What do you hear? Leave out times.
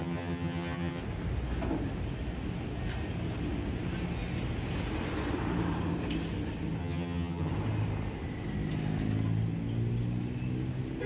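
Road traffic passing close by: a steady low drone of heavy-vehicle engines.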